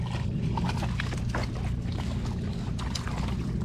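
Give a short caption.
Steady wind rumble on the microphone, with scattered small clicks and rustles as a freshly caught redear sunfish (shellcracker) is swung in on a cane-pole line and handled.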